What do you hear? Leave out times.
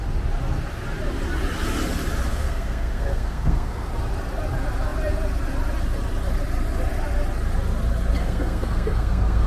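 Town-centre street traffic: a steady low rumble of engines.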